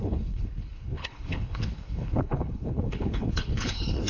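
Wind buffeting the microphone, with a scatter of sharp metallic clicks and scrapes as a brake spring tool stretches a drum-brake return spring over the top anchor pin. Near the end there is a short high metallic ring.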